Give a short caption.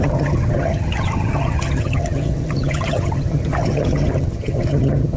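Wind rumbling on the microphone over water lapping and sloshing.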